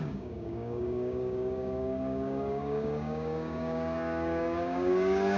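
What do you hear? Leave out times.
Kawasaki Z1000R inline-four engine idling through an aftermarket titanium slip-on exhaust and being blipped hard.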